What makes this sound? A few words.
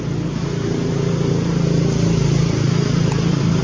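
engine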